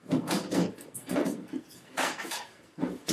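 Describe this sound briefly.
Tools and cases being picked up, set down and rummaged through on a workbench: irregular clatters, clicks and knocks with short gaps between them.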